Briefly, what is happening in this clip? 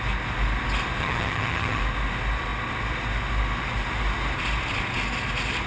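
Steady rush of wind and road noise picked up by a camera mounted outside a moving vehicle driving along a highway, with a heavy low rumble throughout.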